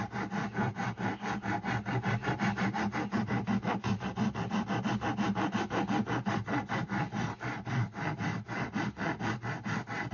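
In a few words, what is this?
hand file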